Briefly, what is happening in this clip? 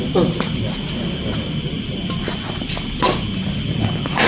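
Badminton rally.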